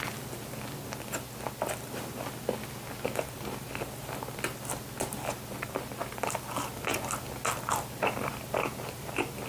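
Close-miked chewing of a soft, chewy fresh-cream mocha bun: faint, irregular wet mouth clicks and smacks, coming more often in the second half.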